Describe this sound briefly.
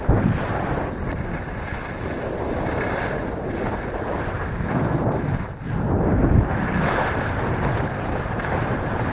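Wind rushing over a helmet-mounted camera's microphone during a fast downhill ski run, with the hiss of skis on the snow, rising and falling with the turns.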